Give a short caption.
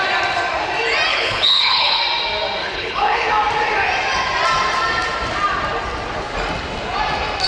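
A handball bouncing on a wooden sports-hall floor, amid many high-pitched shouts and calls from the girls' teams, all echoing in a large hall.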